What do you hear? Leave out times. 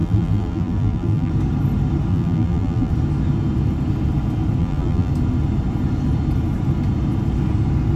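Steady low rumble inside the cabin of a Boeing 767-200, from its engines and the airflow, heard from a window seat beside the wing during the descent toward landing.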